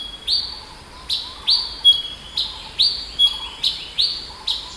水上, Puli Township, Nantou County - Birds singing
Birds singing, Next to the woods